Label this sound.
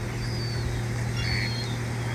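birds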